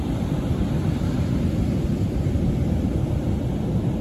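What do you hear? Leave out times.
Sea surf breaking and washing onto the beach, with wind buffeting the microphone: a steady rushing noise with a heavy low rumble.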